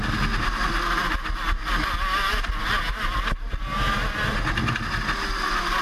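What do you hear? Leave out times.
125cc two-stroke KZ shifter kart engine at racing speed, its note repeatedly climbing and dropping as the revs rise on the straights and fall into the corners.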